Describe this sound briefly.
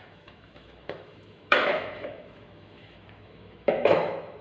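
A knife tapping lightly on a wooden cutting board as dough is cut into portions.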